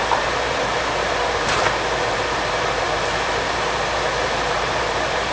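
Steady whooshing hiss of a running fan, with a faint click near the start and a brief louder rustle about two seconds in.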